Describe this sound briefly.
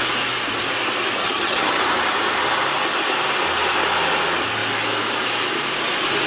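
Dyson Supersonic hair dryer running steadily, a loud even rush of air with a thin, high steady whine above it, as it blows a section of hair dry over a round brush.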